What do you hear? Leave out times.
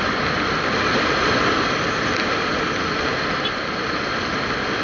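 Steady road, wind and engine noise of a moving vehicle heard from on board.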